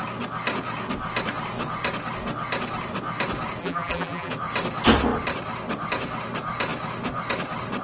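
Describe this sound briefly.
HP DeskJet 2842e inkjet printer printing a page.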